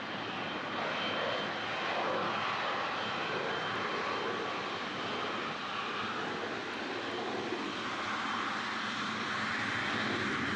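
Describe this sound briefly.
Boeing 777 freighter's twin GE90 turbofan engines at taxi power: a steady jet rumble with a thin high whine, growing louder as the aircraft taxis up and passes close by.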